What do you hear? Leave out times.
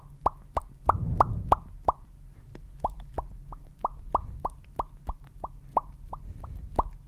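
Close-miked ASMR mouth popping noises.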